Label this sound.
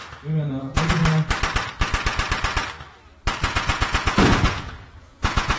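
machine gun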